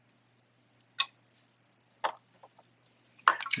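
A few isolated sharp clicks, two of them about a second apart, followed by a couple of faint taps: small hard parts being handled and set down. A man starts speaking near the end.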